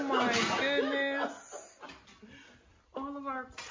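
A woman's voice talking during the first second and a half and again near the end, with quieter sounds in between.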